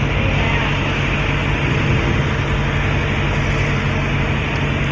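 A steady low hum over a constant rushing noise, with no separate knocks or clicks.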